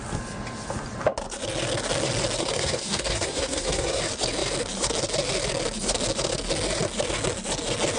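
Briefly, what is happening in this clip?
Roll laminator running, its rollers drawing printed sign sheets and laminating film through.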